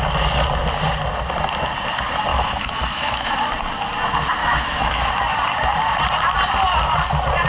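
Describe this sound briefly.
Water spraying and splashing from fire hoses amid the shouting voices of a fire crew.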